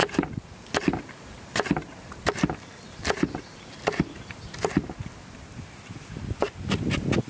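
Kitchen knife chopping bell peppers on a wooden cutting board: sharp knocks of the blade hitting the board about every three-quarters of a second, then a quicker run of chops near the end.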